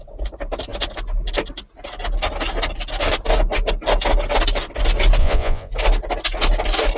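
Power supply cables being pushed by hand into the back of a computer case: irregular scratching, rubbing and small clicks as the cable is worked into place. This is the CPU power cable being tucked away behind the motherboard tray.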